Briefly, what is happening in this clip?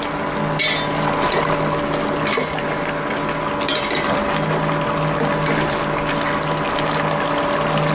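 Chicken curry simmering in a metal pot, with a steady hiss and hum underneath.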